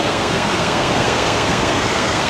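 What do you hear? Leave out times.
Small creek waterfall spilling over sandstone ledges in a steady rush of water.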